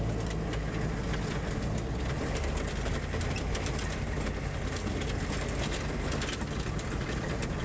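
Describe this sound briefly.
Humvee's diesel engine and drivetrain running while driving, heard from inside the cab: a steady low drone with frequent light rattles and clicks.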